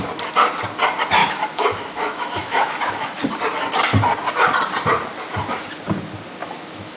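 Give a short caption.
Golden retriever panting and scuffling as it mouths and paws at a cat in a rough tussle, with irregular clicks and rustles of paws, teeth and fur.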